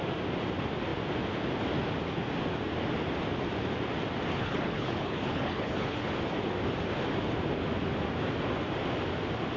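Steady rushing noise of wind and heavy ocean surf, even and unbroken, with no engine pitch or rhythm.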